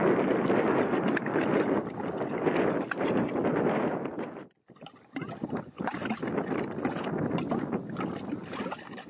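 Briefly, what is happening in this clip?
Mud volcano gurgling and popping as gas bubbles up through thick mud, a dense crackle of small pops.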